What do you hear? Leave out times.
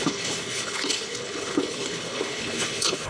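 Scattered light clicks and taps as hands pull apart and handle pieces of salt-cured dried beef on a wooden cutting board.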